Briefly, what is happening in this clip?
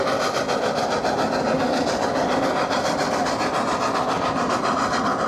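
Kerr Stuart steam locomotive running with its train of carriages: a steady, noisy rush of engine and wheel sound.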